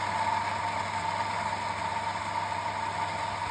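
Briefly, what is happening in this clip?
Metabo pumping station's electric pump running with a steady hum and whine.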